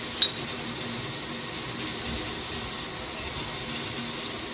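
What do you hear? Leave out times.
Steady mechanical hum of running workshop machinery, with steel excavator track-link parts clinking against the press.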